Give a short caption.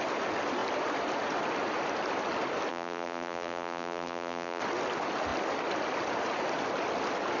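Mountain river flowing: a steady, even rush of water.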